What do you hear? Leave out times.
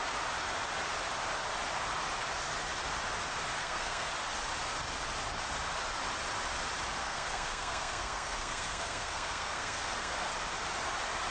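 Steady, even rush of heavy hurricane rain and wind, with no breaks or separate knocks.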